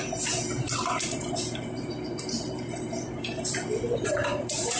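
Wooden spatula stirring and turning pork pieces in thick tomato sauce in a stainless steel pot: wet stirring sounds with scattered light knocks against the pot, busier near the end.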